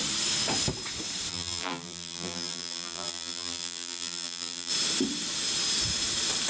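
Steady loud hiss of steam from GWR 1600 class pannier tank No. 1638, with a few light knocks from the footplate. The sound cuts off suddenly near the end.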